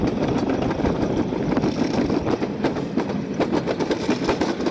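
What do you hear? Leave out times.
Summer toboggan sled running fast down a metal trough track: a loud, continuous rattling rumble of the sled in the channel.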